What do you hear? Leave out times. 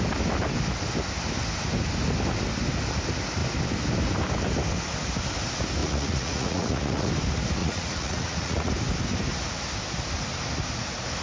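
High Force waterfall on the River Tees, a steady, dense rush of water falling into its plunge pool. Wind buffets the microphone unevenly underneath it.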